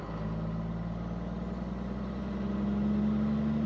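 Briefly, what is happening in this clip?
ERF EC11 lorry's Cummins M11 straight-six diesel pulling hard up a hill, heard through the open cab window.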